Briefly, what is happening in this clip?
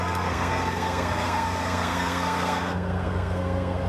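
Robosaurus, the car-eating robot machine, running with a steady low engine drone.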